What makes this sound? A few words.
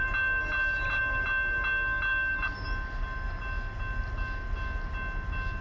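crossing bell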